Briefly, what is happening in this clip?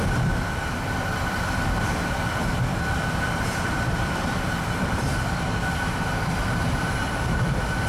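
Interior running noise of an RA2 diesel railbus travelling at speed: a steady low rumble of engine and wheels on the rails, with a steady high whine held throughout.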